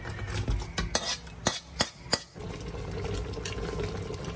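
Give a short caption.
A slotted metal spatula scrapes and clanks against a wok as chicken curry is scooped into an aluminium pot.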